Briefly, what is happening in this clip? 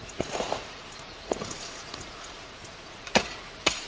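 Long-handled hoe chopping into dry grass and soil.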